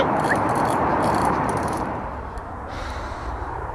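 Carp fishing reel rattling as a hooked carp takes line, with scattered clicks over it, dying away after about two seconds.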